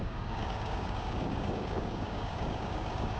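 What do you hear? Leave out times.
Caterpillar D8T crawler dozer's diesel engine running close by.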